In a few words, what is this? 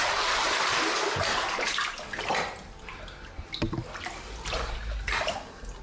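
water splashing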